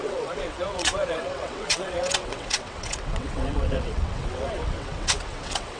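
Men talking briefly in the field, with about half a dozen sharp clicks from handled gear and a low rumble in the middle.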